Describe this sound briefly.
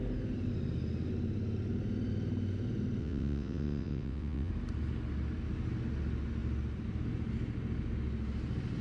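2019 Royal Enfield Interceptor 650's parallel-twin engine running through aftermarket AEW exhausts as the bike rides at low speed. The engine is not properly warmed up, and a BoosterPlug has just been fitted. The sound echoes off the concrete of the parking garage.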